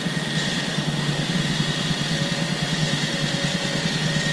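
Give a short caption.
Battery-powered caulking gun running steadily, its small motor giving a low, even whir as it pushes out a continuous bead of silicone adhesive.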